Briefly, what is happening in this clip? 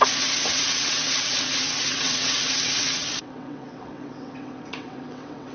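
Food sizzling in a frying pan.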